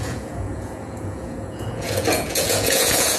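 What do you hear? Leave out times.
Steel kitchen vessels and a metal spoon clinking and scraping as fried onions are spooned from a pan into a steel bowl: a few separate clinks.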